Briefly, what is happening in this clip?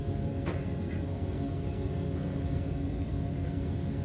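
A heavy engine running steadily with a low, even drone.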